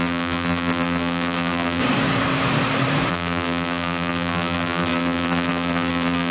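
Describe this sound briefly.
Factory machinery running steadily.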